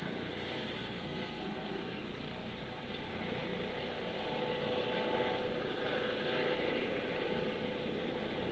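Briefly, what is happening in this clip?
Helicopter heard from across the water, its turbine and rotor running as a steady drone that swells and eases a little while it sets down on a yacht's helipad.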